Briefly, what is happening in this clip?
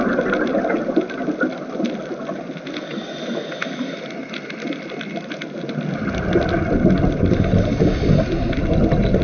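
Scuba breathing heard underwater through a regulator.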